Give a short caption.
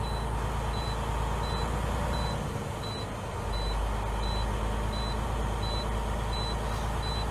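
Steady low hum of an idling engine, the vehicle charging the dead semi truck's batteries through jumper cables.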